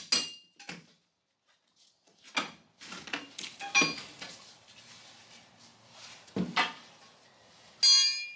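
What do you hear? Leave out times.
Hammer driving a pry bar behind a baseboard to take it off.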